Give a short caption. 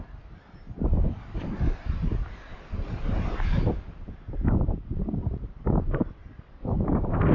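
Strong gusty wind buffeting the microphone in irregular blasts.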